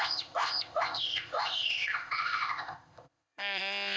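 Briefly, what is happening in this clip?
Animal calls.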